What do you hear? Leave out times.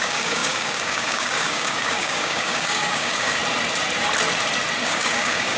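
Suzuki Samurai 4x4 running slowly on a steep rocky descent, growing louder as it approaches.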